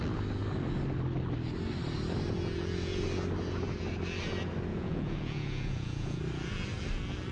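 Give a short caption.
Motocross dirt bike engine heard up close from the bike itself, running under way with the revs rising and falling again and again as it works through the track.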